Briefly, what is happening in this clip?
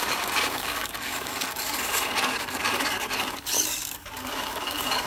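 Redcat Gen8 Axe RC rock crawler's electric motor and gear drivetrain whirring steadily as it creeps over rock, the level swelling and easing with the throttle.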